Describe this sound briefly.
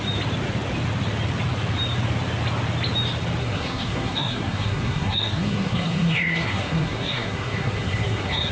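Birds calling.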